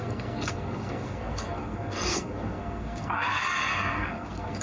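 A person chewing a mouthful of noodles with faint small clicks, then a breathy open-mouthed exhale lasting about a second, a little past three seconds in.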